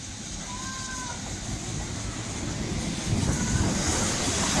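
USATC S160 2-8-0 steam locomotive drawing in along the platform and passing close by, its running noise and steam hiss growing louder. A short two-tone whistle sounds about a second in.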